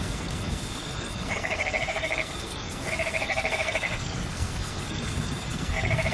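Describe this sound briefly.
Steady rain with a low rumble.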